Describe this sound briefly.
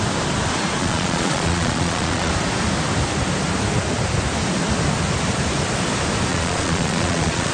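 Floodwater in a typhoon-swollen river rushing steadily through white rapids, a continuous full-bodied rush of water.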